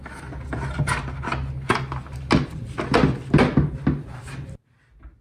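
Chainsaw parts being handled during reassembly: a string of light clicks, knocks and scrapes of plastic covers and metal parts against each other and the bench, cutting off suddenly about five seconds in.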